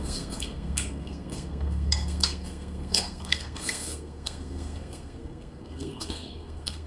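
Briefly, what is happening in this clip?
Wooden chopsticks clicking and scraping against a porcelain bowl as food is shoveled into the mouth: a dozen or so short, scattered clicks over a faint low hum.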